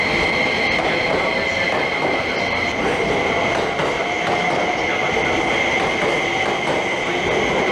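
E261-series Saphir Odoriko electric express train running past along the platform: wheels clicking over rail joints, with a steady high-pitched squeal that stops near the end.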